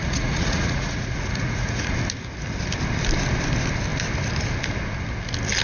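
Low steady background rumble with scattered light crackles and clicks, a few sharper ones about two and a half, four and five and a half seconds in.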